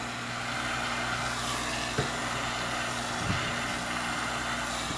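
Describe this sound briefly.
Oxygen-propane Smith mini torch flame burning with a quiet, steady hiss while it heats gold for fusing, over a steady low hum.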